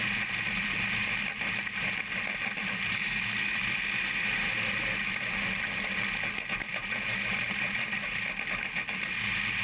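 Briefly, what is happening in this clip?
Race car running at steady speed, heard close up from its front suspension: a continuous mix of engine, tyre and wind roar with no clear changes in pitch.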